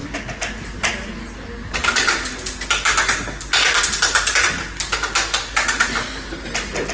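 Many small hand-percussion instruments jingling and clicking at once, shaken unevenly by a roomful of people, with the clatter coming in irregular bursts.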